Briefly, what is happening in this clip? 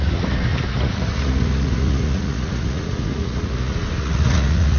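Motorcycle engine running while riding, its pitch rising and falling with the throttle.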